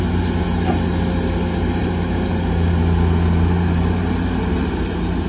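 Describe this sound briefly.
Heavy diesel construction machinery running steadily, with the engine drone swelling and easing a few times as it works.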